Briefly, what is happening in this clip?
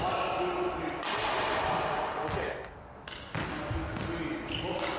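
Badminton footwork on a sports-hall court: shoes squeaking and thudding on the floor as the player lunges and moves, with racket-on-shuttle hits.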